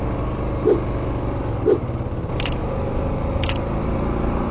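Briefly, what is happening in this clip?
Kawasaki KLR 650's single-cylinder engine running steadily as the bike moves off, growing slightly louder.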